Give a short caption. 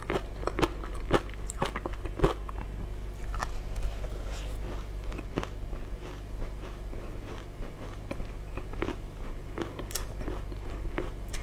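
Close-up crunching and chewing of matcha-powdered ice.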